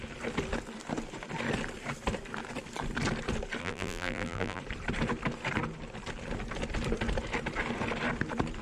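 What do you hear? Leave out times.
Canyon Spectral:ON electric mountain bike descending a loose dirt trail: tyres crunching over dirt and stones, with a constant clatter of many small knocks from the bike and a steady low rumble.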